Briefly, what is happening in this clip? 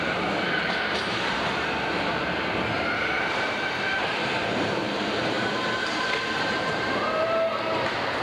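Skateboard wheels rolling back and forth on a wooden vert ramp, a steady rolling noise, with a crowd of voices echoing in a large hall.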